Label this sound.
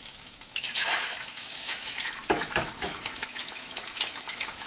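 frying eggs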